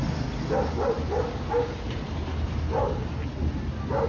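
A dog barking, about seven short barks in quick runs, over a steady low rumble.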